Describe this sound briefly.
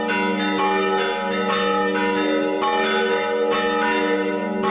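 Church bells ringing in a steady peal.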